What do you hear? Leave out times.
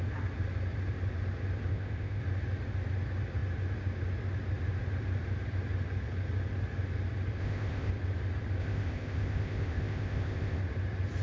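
Diesel engines of a Sprinter air-conditioned railcar set running with a steady low drone as the train moves slowly out along the platform.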